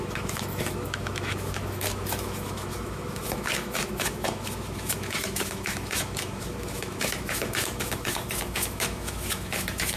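A deck of tarot cards being shuffled by hand: quick, irregular clicks and flicks of card against card. They are sparse at first and come in denser runs from about three and a half seconds in.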